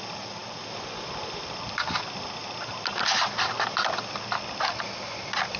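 Scattered short, sharp clicks and crackles, about a dozen at irregular intervals with a dense cluster a little past two and a half seconds in, over a faint steady high-pitched hum.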